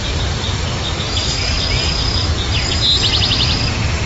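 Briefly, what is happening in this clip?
Evening insect chorus.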